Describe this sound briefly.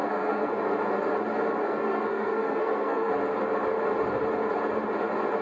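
A steady mechanical whir with a hiss, holding an even level.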